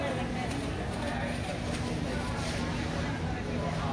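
Supermarket background sound: other shoppers' voices murmuring, over a steady low hum with a few faint clicks.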